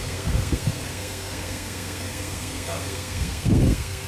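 Steady low hum of a fan or air-conditioning unit, with a few soft low thumps about half a second in and a louder low thump near the end from the phone being handled.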